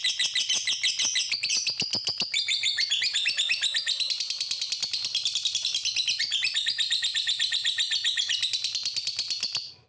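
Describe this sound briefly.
A lovebird's long, unbroken 'ngekek' chatter.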